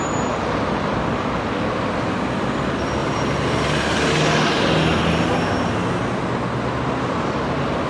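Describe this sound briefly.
Road traffic on a busy city street.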